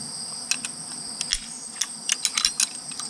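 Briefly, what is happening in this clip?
Sharp small clicks and snaps of a fiber-optic cleaver and fusion splicer being handled.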